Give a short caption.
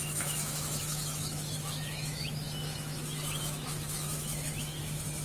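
Pencil shading on sketchbook paper: faint repeated scratching strokes over a steady low electrical hum.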